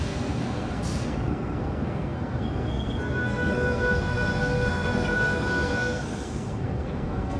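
A Sydney Trains Tangara electric train standing at the platform: a short hiss of air about a second in, then a steady whine of several tones from the train's equipment that dies away near the end.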